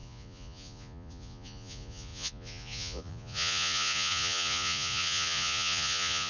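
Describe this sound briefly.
Steel chains of a chain hoist clinking and rattling as a heavy steel disc is handled, with many sharp metal clicks and knocks.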